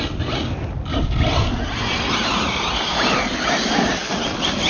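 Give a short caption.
Brushless electric RC truck running over a dirt track: motor and tyres scraping through loose dirt, mixed with wind rumbling on the microphone.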